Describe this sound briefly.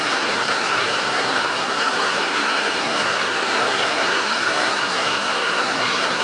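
Heavy rain falling steadily, heard from inside a wooden goat house: a dense, even hiss with no letup.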